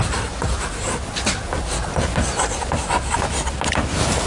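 Chalk writing on a chalkboard: a run of short, irregular taps and scratches as letters are written.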